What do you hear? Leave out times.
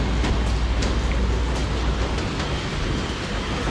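Wet street ambience in the rain: a steady wash of rain and wet-road noise over a low, steady rumble, with a few short knocks.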